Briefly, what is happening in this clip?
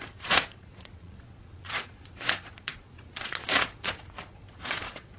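A cat pawing at and nosing under loose sheets of a paper advertising flyer, the paper crinkling and rustling in quick, irregular bursts.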